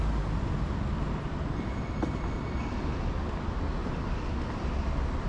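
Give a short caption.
Street traffic ambience.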